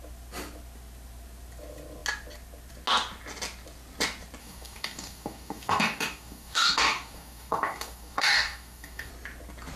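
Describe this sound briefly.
Aluminium beer can being opened one-handed: a string of sharp, irregular clicks and scrapes as the fingers of the hand holding the can pry at its pull tab.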